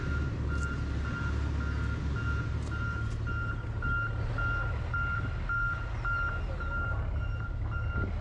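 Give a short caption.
A high, rapidly pulsing beep tone that keeps on without a break, over a constant low rumble.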